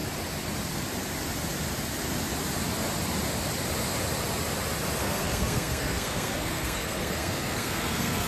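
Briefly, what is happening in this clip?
A small waterfall in a rocky gorge, its water rushing steadily.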